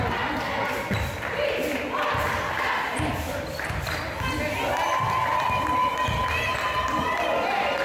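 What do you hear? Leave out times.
Basketball dribbled on a hardwood gym floor, a run of bounces, with players' and spectators' voices around it.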